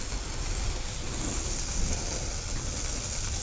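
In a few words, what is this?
sizzling meat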